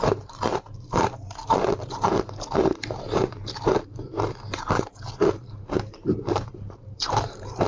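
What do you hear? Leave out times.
Close-miked biting and chewing of sweet ice frozen with honey.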